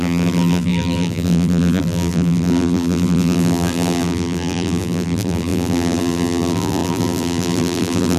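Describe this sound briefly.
Off-road dirt bike engines revving up and down over and over as riders tackle the enduro-cross obstacles, the pitch climbing and falling with each burst of throttle.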